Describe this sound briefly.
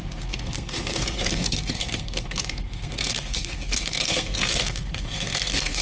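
Clear plastic cellophane packaging crinkling and rustling in irregular bursts as it is handled and unwrapped.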